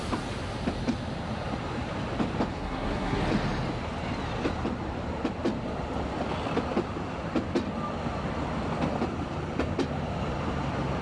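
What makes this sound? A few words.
steam train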